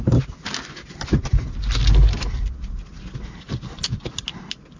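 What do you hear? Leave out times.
Irregular clicks, scrapes and rustles of hands handling corrugated plastic wire loom and zip ties in a jet ski's engine bay, with a few louder knocks scattered through.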